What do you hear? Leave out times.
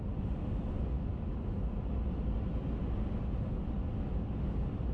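Steady road and engine noise from inside a vehicle cab at highway speed: a low rumble with a faint steady hum over it.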